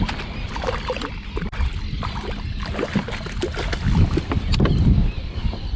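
A hooked spotted seatrout splashes at the water's surface beside a plastic kayak, with scattered clicks and knocks of gear against the hull. About three and a half seconds in, a louder splash comes as a landing net scoops it out of the water.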